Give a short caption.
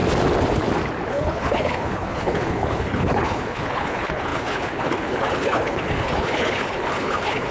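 Water rushing and splashing along the hull of a Laser Pico sailing dinghy under way, with wind buffeting the microphone.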